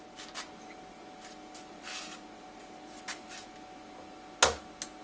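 Small clicks of a metal part being handled in a milling-machine vise, then one sharp knock about four and a half seconds in as the part is tapped down in the vise with a round bar. Near the end the milling machine's motor starts and runs steadily.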